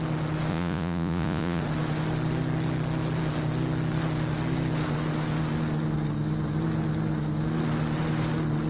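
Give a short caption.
Six LD-Power MT3110 brushless motors with 10x4.5 propellers on an F550 hexacopter humming steadily in flight, heard from a camera mounted on the frame.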